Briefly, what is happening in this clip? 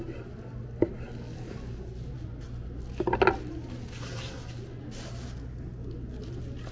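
Food-packing handling sounds: a few light knocks on a wooden board, plastic bag crinkling and rustling, and a styrofoam takeout box being closed.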